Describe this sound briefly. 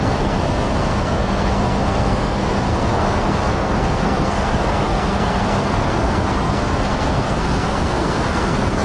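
Motorcycle cruising at steady highway speed: a constant rush of wind on the microphone and road noise.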